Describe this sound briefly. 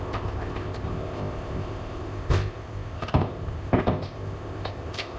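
Sheet-metal cover of an LG 36,000 BTU air conditioner's outdoor condensing unit being handled and lifted off, giving several clanks and knocks.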